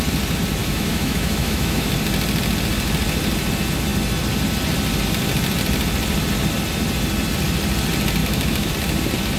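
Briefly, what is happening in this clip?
Helicopter in cruise flight heard from inside the cabin: a steady, loud drone of engine and rotor, with a few thin steady high tones over it.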